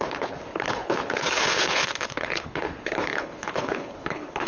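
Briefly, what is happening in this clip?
Fireworks display.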